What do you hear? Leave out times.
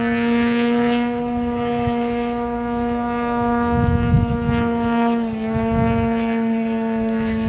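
Radio-controlled model airplane flying overhead.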